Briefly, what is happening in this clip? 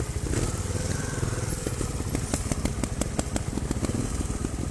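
Trials motorcycle engine being ridden at low speed over a rough forest trail, its revs rising and falling with the throttle.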